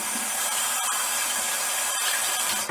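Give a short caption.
A sharp knock.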